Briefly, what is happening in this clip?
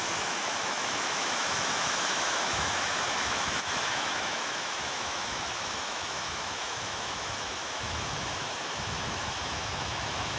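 Small sea waves breaking and washing up onto a sand beach: a steady surf.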